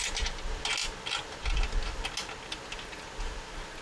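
Metal clicking and light rattling as a cable clamp connector and its locknut are fitted into a knockout in a steel breaker box. A series of sharp clicks, the loudest near the start and most in the first two and a half seconds.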